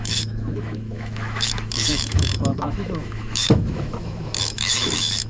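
Spinning reel being cranked, its gears whirring and clicking as line is wound in. A steady low hum runs underneath, with short bursts of hiss coming and going.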